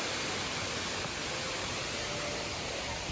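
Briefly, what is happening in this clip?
Steady, loud rushing of waterfall and river water, with wind buffeting the microphone.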